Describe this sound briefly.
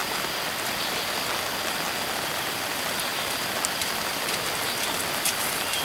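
Light rain falling on a pond and the grass around it: a faint, even patter.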